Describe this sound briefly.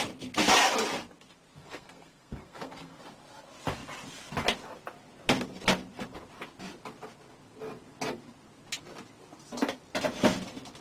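A reptile vivarium's lid is slid and set back into place.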